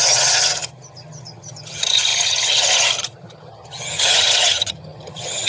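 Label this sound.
ratchet wrench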